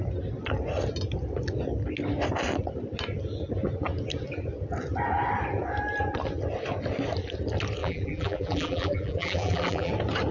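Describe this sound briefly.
Wet chewing and mouth clicks from eating rice and mutton curry by hand.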